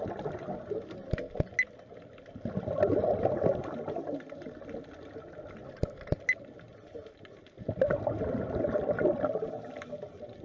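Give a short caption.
Scuba breathing heard underwater.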